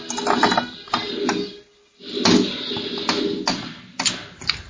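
Irregular light plastic clicks and taps as a Littlest Pet Shop toy figure is knocked against a plastic toy food bowl and table, acting out eating.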